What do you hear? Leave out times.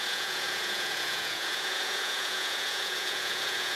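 Power drill with a quarter-inch twist bit running steadily with a constant whine as it bores a hole through the taped bumper.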